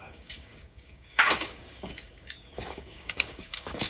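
Metal hand tools clinking and rattling as they are picked up and handled: a string of irregular clinks, with one longer clatter about one and a half seconds in.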